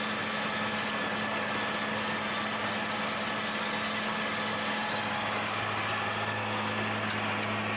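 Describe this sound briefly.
John Deere 8100 tractor's six-cylinder diesel running steadily while pulling a John Deere 946 discbine mowing hay, a constant engine hum.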